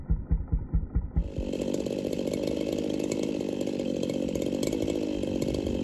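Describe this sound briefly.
Brisco-built Echo CS-4910 two-stroke chainsaw running at a steady speed.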